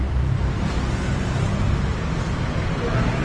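Street traffic: vehicle engines running and passing close by, a steady rumble with road noise.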